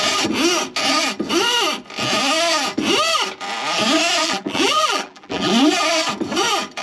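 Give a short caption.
Electric drum drain-cleaning machine running, its spinning cable rattling and scraping inside a blocked sink drain pipe in rapid uneven pulses.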